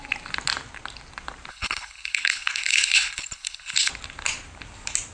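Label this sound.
plastic pouch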